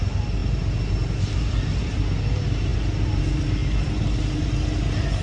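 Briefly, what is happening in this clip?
Steady low outdoor rumble, with two faint steady high tones above it.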